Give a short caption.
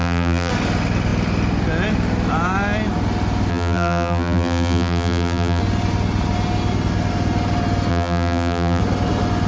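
Lawn mower engine running steadily while cutting grass, with a higher whine that comes and goes.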